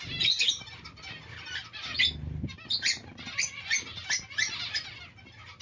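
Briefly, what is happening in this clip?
Zebra finches and society finches bathing in a shallow dish of water: irregular bursts of splashing and fluttering wings, with the finches' chirps among them.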